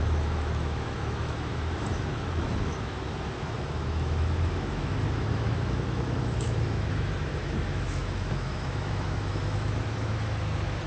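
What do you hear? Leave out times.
City bus heard from inside the cabin.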